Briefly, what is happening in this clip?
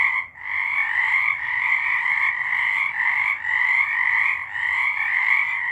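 A dense chorus of many frogs, their pulsing calls overlapping without a break.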